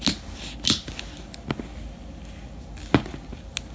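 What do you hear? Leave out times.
Hands pressing, poking and stretching glossy pink slime in a clear plastic tub, making sharp clicks and pops.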